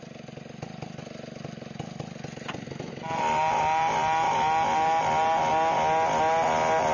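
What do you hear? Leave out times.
Large two-stroke chainsaw of the Stihl 070 type ripping lengthwise through a hardwood board.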